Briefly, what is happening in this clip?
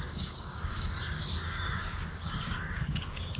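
Crows cawing in a repeated series, with fainter bird chirps above and a low rumble underneath.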